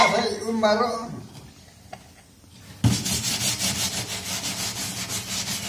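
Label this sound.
scrub brush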